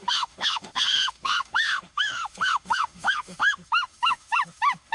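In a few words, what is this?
animal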